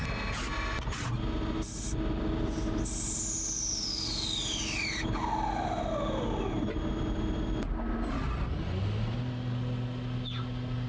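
CNC lathe machine sounds: a high whine falls steadily in pitch over about four seconds as a spindle spins down, then a low hum rises and settles to a steady pitch as a spindle spins back up.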